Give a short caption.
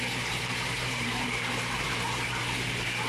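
Pond water running and splashing steadily, as from a filter return pouring into the pond, over a low steady hum.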